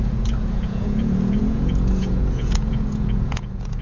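Low steady hum of a Honda Mobilio's four-cylinder engine idling, heard from inside the cabin while the car stands in traffic. A few soft, irregular clicks come in the second half.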